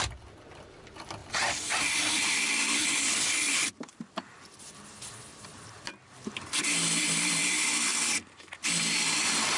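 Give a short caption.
Ryobi angle grinder grinding a steel axe head, running in long passes broken by brief pauses.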